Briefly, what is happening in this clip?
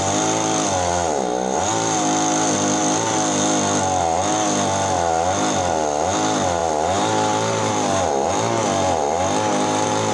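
Small chainsaw cutting into an areca palm stump, its engine pitch rising and falling over and over as the chain bites and eases.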